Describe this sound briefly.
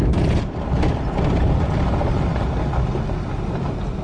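Vehicle driving on a gravel road, heard from inside the cab: a steady low engine rumble with tyre and road noise.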